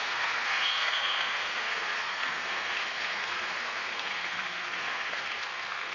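Audience applauding steadily, easing slightly toward the end, with a brief rising high tone about half a second in.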